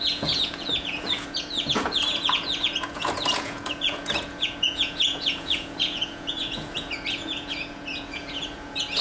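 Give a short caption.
Newly hatched chicks peeping continuously in quick, high, falling chirps while they are lifted out of an incubator into an oilcloth bag. Knocks and rustles of handling come at intervals, over a faint steady hum.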